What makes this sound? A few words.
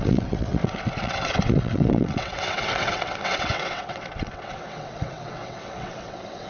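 cutting torch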